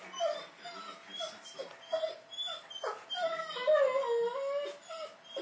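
Rottweiler whining in a run of short, high cries that slide in pitch, about two a second, with one longer drawn-out whine about three and a half seconds in.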